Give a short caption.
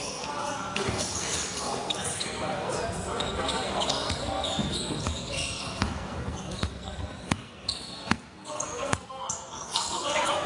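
Basketball bouncing on a hardwood gym floor with players' voices calling out, all echoing in a large sports hall.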